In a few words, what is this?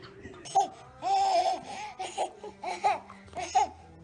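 baby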